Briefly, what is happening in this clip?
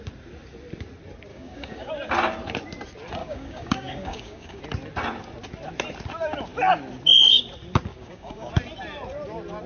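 A basketball bouncing again and again on an outdoor asphalt court during a game, with players' voices now and then.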